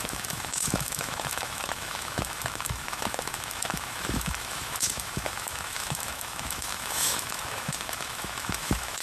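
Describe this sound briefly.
Wood campfire crackling with many sharp pops.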